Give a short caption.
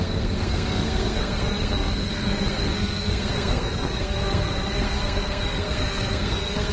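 3DR Solo quadcopter's electric motors and propellers buzzing steadily in flight, heard from the GoPro carried on the drone itself, with a constant high whine over the hum.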